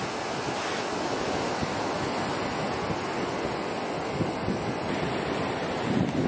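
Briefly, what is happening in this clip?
Sea surf breaking and washing onto a sandy beach, mixed with wind buffeting the microphone.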